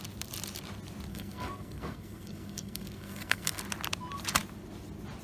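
Supermarket background: a steady low hum under light crinkling of plastic-wrapped goods being handled, with a cluster of sharp clicks a little past halfway and a few short faint beeps.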